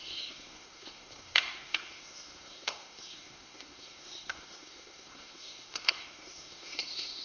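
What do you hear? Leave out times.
Scattered light clicks and knocks of small plastic tubs and lids being handled on a metal workbench.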